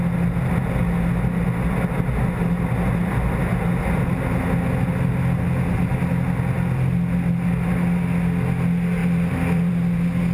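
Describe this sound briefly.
Maule M4 floatplane's piston engine and two-blade propeller running at high power through takeoff and climb: a loud, steady drone with a strong low hum, over a rush of wind and airflow noise from under the wing.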